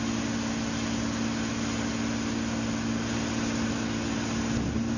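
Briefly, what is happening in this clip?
Motorboat engine running with a steady hum while towing a tube, over the rush of the churning wake and wind.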